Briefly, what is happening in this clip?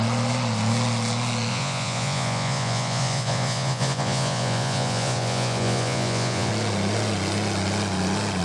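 Farm-class pulling tractor's diesel engine running hard under full load while dragging a weight-transfer sled, holding a steady pitch that wavers slightly.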